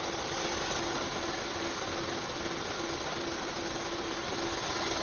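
YiYue KS3600 industrial vacuum cleaner running, sucking sawdust off a concrete floor through its hose and floor nozzle: a steady rushing noise with a faint hum beneath it.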